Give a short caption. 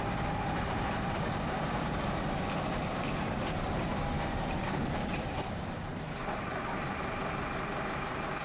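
Mercedes-Benz OF-1417 bus's OM-904 LA four-cylinder turbodiesel running at a steady pitch.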